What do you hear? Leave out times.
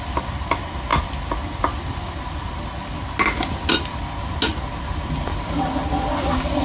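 Ginger-garlic paste and turmeric sizzling in hot oil in a nonstick wok while a wooden spatula stirs and scrapes.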